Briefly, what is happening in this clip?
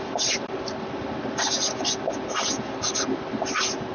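Marker pen writing a couple of words by hand, a run of short quick scratchy strokes with brief pauses between them.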